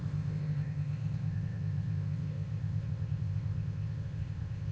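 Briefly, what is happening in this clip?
Ford Mustang GT500's supercharged 5.4-litre V8 idling steadily around 1,000 rpm.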